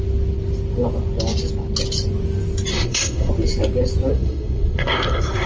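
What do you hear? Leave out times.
Kitchen knife tapping and cutting against a wooden cutting board, with a fork clinking, as boiled chicken liver and gizzard are sliced.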